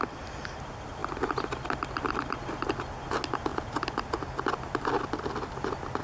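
Irregular clicking and tapping, in quick runs of several a second, as hands handle the plastic shell of a bike seat and press an adhesive tube into the gap under its cover.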